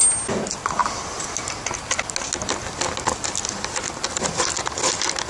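Footsteps through overgrown weeds and scattered dry cut branches, with irregular crackles and sharp snaps of twigs, several a second.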